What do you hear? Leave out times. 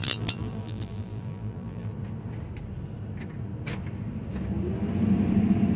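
Heavy excavator's diesel engine running with its hydraulics working a demolition shear.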